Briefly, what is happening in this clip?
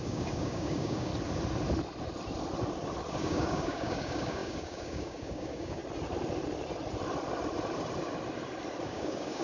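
Mediterranean surf.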